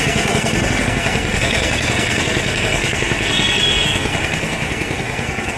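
A small engine idling steadily with a fast, even putter. A short knock sounds just after the start.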